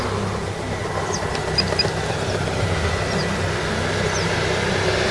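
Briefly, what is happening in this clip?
Electric outrunner motor and three-blade propeller of a radio-controlled Corsair model in flight, a steady whine heard from a distance.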